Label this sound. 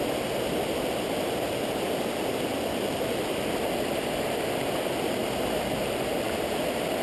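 stream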